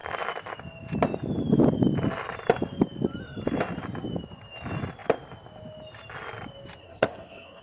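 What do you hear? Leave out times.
Fireworks going off in quick succession.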